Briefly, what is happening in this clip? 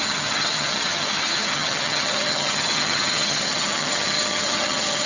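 Caramba Auto 5.0 corded wet/dry canister vacuum cleaner running at full power.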